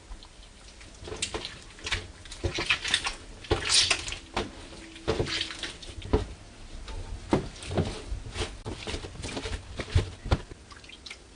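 Wet rice-flour dumpling dough being worked by hand on a stainless-steel counter: irregular wet slaps, squishes and drips as the water-soaked lump is pressed and kneaded, starting about a second in.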